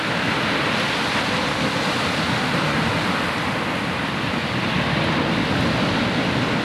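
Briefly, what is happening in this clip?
Sea surf: small waves breaking and washing up a sandy beach, a steady rushing noise.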